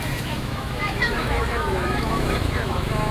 Ln., Sanmin Rd., Changhua City - in the traditional market
Walking in the traditional market